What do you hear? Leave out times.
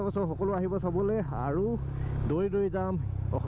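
A man talking continuously over the steady low hum of a motorcycle engine at low road speed.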